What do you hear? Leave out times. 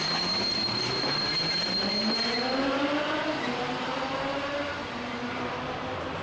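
Diesel-hauled train heard from an open carriage window.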